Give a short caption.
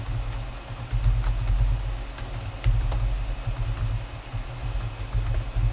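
Typing on a computer keyboard: irregular runs of key clicks with short pauses between them, with dull low knocks under the keystrokes.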